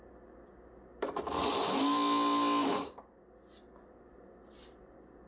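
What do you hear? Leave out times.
Sewing machine motor on a prony brake dyno doing a quick run under load.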